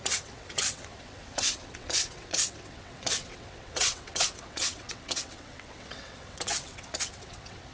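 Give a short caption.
A small handheld dabber dabbing acrylic paint onto a paper art-journal page.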